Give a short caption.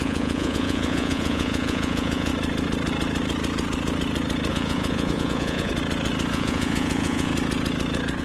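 KTM 300 XC-W two-stroke enduro motorcycle engine idling steadily.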